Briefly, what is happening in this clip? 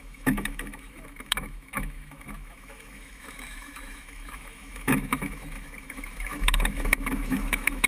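Niagara 26 sailboat beating upwind: water rushing along the hull and a low buffeting rumble of wind on the microphone, with irregular knocks and rattles from the boat's gear.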